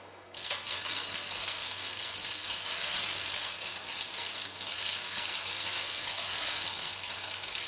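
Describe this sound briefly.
MIG welding arc crackling and hissing as a steel seam is welded.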